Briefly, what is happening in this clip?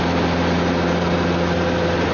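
Engine of the filming vehicle pulling uphill, heard on board over a steady rush of wind and road noise. The engine pitch holds steady, rises gradually under acceleration and drops abruptly at gear changes.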